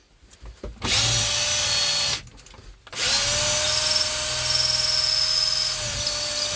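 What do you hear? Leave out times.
A drill with a long bit on an extension boring a pilot hole up through the roof.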